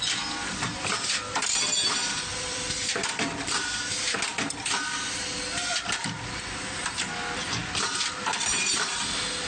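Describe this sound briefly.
CNC steel flat-bar punching and shearing line running: a dense, steady clatter of metallic clicks and knocks as the bar is fed, punched and sheared.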